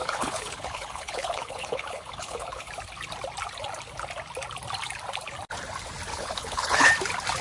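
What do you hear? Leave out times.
Shallow stream trickling over a rocky bed, with irregular splashes of feet wading through the water.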